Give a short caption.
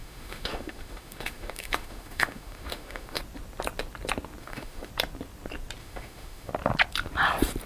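Close-miked biting and chewing of flaky-pastry egg tarts: many crisp crunches and mouth sounds.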